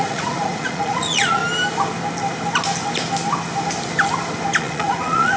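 Small animal calls: a rapid, steady run of short chirps underneath, with scattered short rising squeaks and one high whistle falling steeply about a second in.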